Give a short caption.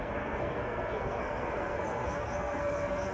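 An engine running steadily: an even rumbling noise with a constant mid-pitched hum, and a few faint high chirps over it.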